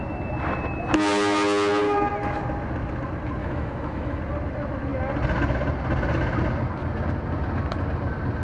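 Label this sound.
diesel locomotive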